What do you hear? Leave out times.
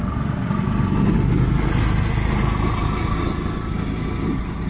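A motor vehicle passing by.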